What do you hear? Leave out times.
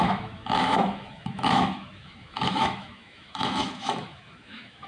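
Kitchen knife chopping a small red onion on a wooden cutting board: about a dozen sharp knife strokes against the board at an uneven pace, with short pauses in between.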